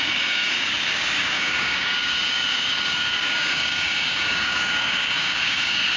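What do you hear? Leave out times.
De Havilland Comet 4's four Rolls-Royce Avon turbojets running as the airliner taxis slowly: a steady high whine over a broad rumble.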